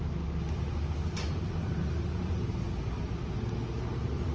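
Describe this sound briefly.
Gillig Low Floor transit bus heard from inside the passenger cabin while it drives: a steady low engine and road rumble.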